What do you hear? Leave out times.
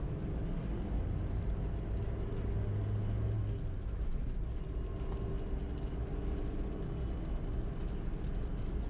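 Suzuki Eeco's 1.2-litre four-cylinder engine running under way, with steady low rumble and road noise; the engine note drifts down and up a few times as the van changes speed.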